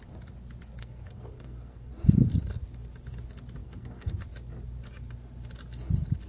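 Paper pages of a small flipbook thumbed past one after another, a quick run of faint ticks as each page slips off the thumb. A soft low thump from handling the book about two seconds in, and another near the end.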